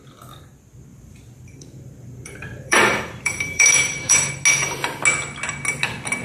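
Metal spoon stirring in a drinking glass, clinking against the glass about twice a second with a bright ring, starting about two and a half seconds in.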